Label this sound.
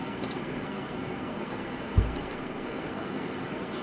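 computer mouse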